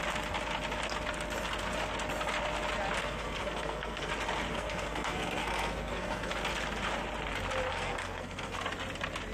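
Wet concrete pouring from a self-loading concrete mixer's drum down its steel discharge chute: a continuous gritty rattle of gravel with many small clicks, over the steady low hum of the mixer's engine.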